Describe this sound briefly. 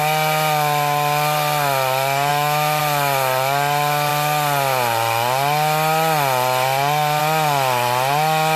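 Gasoline chainsaw ripping lengthwise along a pine plank to cut a board. The engine runs at high revs, its pitch sagging and rising as the chain bites.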